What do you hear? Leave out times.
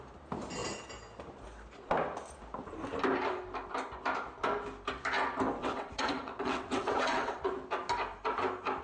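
Hand wrench tightening the bolts on a hydraulic loader valve bracket.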